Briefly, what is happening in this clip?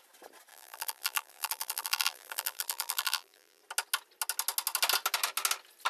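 A hammer tapping on teak boards in quick runs of blows while the back panel of a wardrobe is fitted.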